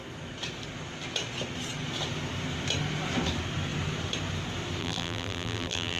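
Peeled peanuts being stirred and tossed through hot sugar-and-jaggery syrup in a large metal kadhai: a steady scraping, rustling sound, with irregular sharp knocks about once a second as the stirrer hits the pan.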